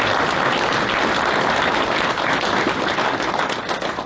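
Audience applauding, many hands clapping together, the applause dying away near the end.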